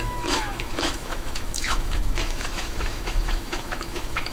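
Biting into and chewing a crisp, air-fried vegetable quesadilla, the browned tortilla crunching in a string of short crackles, thickest in the first two seconds.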